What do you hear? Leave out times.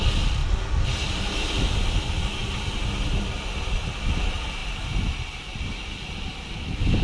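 Wind buffeting the microphone in an uneven low rumble over a steady hiss of air and tyres, as a road bike is ridden along a road.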